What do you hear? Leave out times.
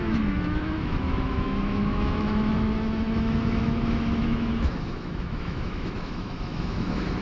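Sport motorcycle engine running on the road under heavy wind rush on a helmet-mounted microphone.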